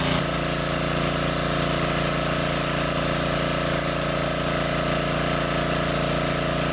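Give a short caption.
Small engine driving a water pump, running steadily.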